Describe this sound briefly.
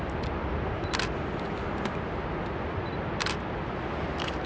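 Steady rush of the Genesee River's waterfall below the viaduct, broken by about four sharp clicks.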